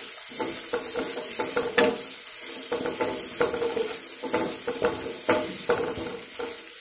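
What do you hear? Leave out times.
Potato cubes and green peas sizzling in hot mustard oil in a pan.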